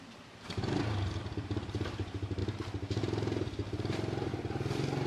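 A small motorcycle engine comes in suddenly about half a second in and keeps running with a steady, rapid putter.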